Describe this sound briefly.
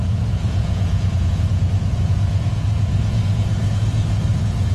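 EMD SD70ACe diesel-electric locomotive, its 16-cylinder two-stroke engine running under load as it leads a loaded coal train past at close range. It is a steady, even low drone with the broad noise of the moving train over it.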